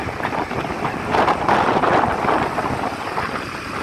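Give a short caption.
Wind rushing over the microphone of a moving motorcycle, with road and engine noise underneath, swelling in gusts.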